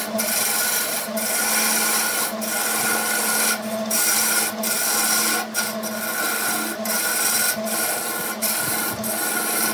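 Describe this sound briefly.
A Burt wood lathe runs with a steady motor hum while a hand-held turning tool cuts the spinning wooden blank. The cutting makes a continuous scraping, rasping hiss that drops out briefly many times as the tool eases off the wood.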